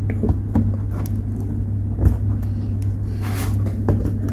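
Small box and packaging being handled and opened by hand: scattered light clicks and taps, with a brief rustle about three and a half seconds in, over a steady low hum.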